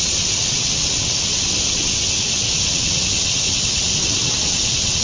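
Steady high-pitched insect chorus, an even hiss with no distinct calls or events.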